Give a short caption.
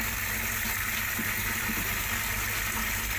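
Steady, even rush of water, with a low hum beneath it.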